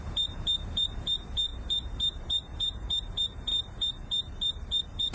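Photocopier beeping its paper-jam warning: a rapid, even run of short high beeps, about three a second. Near the end two loud bursts of noise break in over the beeping.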